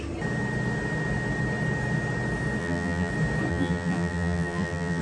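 Laser hair removal machine running during a facial treatment session: a steady mechanical hum with a thin, steady high tone over it, starting about half a second in.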